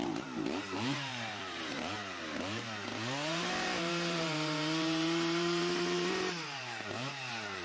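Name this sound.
chainsaw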